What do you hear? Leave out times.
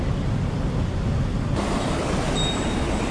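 Steady rush of a mountain river over rocks, with water spilling over a weir just upstream.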